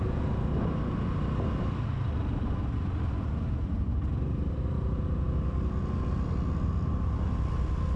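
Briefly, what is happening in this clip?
Honda Navi scooter's small single-cylinder engine running under way, its pitch rising and falling as it speeds up and slows, over a steady rush of road noise.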